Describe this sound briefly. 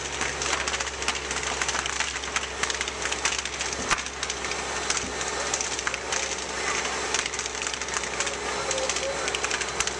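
A fully involved house fire crackling and popping densely and steadily.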